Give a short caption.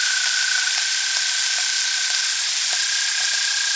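Steak pieces sizzling in a frying pan on a canister camp stove, stirred and turned with tongs that scrape the pan.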